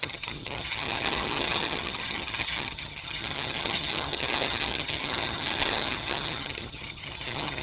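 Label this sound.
skiing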